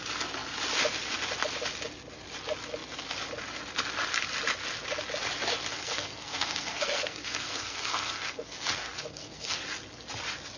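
Plastic cling film crinkling and rustling in irregular crackles as hands wrap it tightly around a log and twist the ends.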